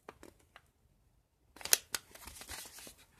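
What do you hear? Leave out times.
Ricola cough-drop packaging being handled, rustling and crinkling with small clicks in two spells.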